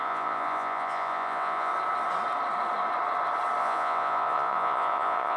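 HO-scale model freight train rolling along the track: a steady whirring rush of small wheels on rail and locomotive drive, slowly growing louder as the locomotives come closer.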